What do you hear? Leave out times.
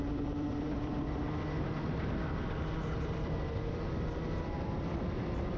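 Two-stroke racing kart engine running hard.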